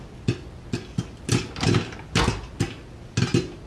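Popcorn popping in a lidded saucepan on the stove: scattered sharp pops at irregular intervals, about eight in four seconds.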